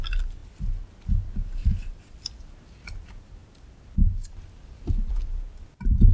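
Clear slime being pressed and squished by hand in a glass dish over crushed red eyeshadow: irregular soft squelches with small clicks and pops, pausing briefly near the end.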